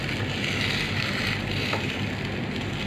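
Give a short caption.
Oat and banana pancake batter sizzling steadily in a nonstick frying pan over a high gas flame, with a low steady hum beneath. A spatula scrapes lightly under the pancake's edge a few times.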